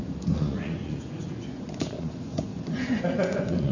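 Indistinct talk from people in a meeting room, not clear enough to make out words, with a sharp click about halfway through.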